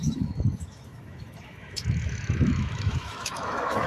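Sounds of a bicycle being ridden: a couple of sharp clicks and rattles, with a rush of noise building near the end.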